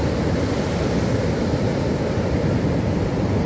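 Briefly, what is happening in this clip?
Heavy surf of the Indian Ocean breaking on a sandy beach: a steady, low rumble of waves with no breaks.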